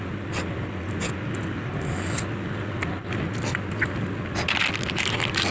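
Cast net being gathered and lifted out of wet mud: scraping and rustling of the net with scattered sharp clicks, which come louder and closer together near the end. Under it runs a steady low hum.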